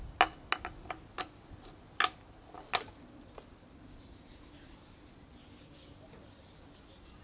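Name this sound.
wood on tile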